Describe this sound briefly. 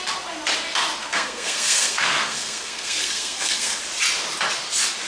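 Two grapplers in cotton gis scrambling on a mat: fabric rustling and brushing, with hands and bodies slapping and scuffing on the mat in short, irregular strokes.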